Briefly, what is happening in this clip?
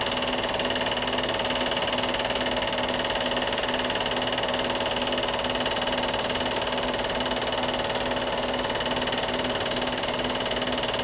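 Steady hum and hiss with several constant tones, unchanging throughout, with no separate events.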